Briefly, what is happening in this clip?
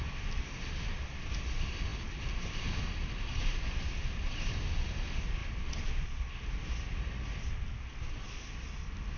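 Wind buffeting the microphone of a motoring inflatable boat, with water rushing and slapping against the hull and the boat's engine running underneath.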